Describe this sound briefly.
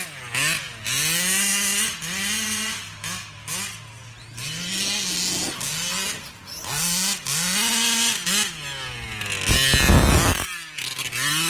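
Two-stroke engine of a gas-powered Kraken RC buggy revving up and down over and over as it is driven.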